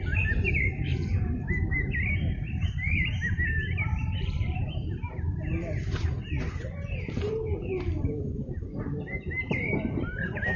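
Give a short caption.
Songbirds chirping and singing in many short, quick notes over a steady low background noise.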